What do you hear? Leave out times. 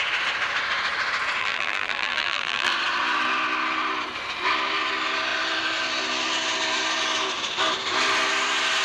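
Southern Pacific 4449, a GS-4 4-8-4 steam locomotive, working a passenger train as it approaches and passes close by, with a steady exhaust and rumble.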